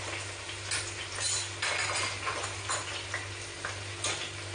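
A metal spoon clinking against a pressure cooker as salt is mixed into the vegetables: a handful of sharp, irregular clicks over a faint low hum.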